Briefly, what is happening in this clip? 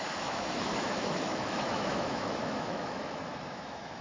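Ocean surf.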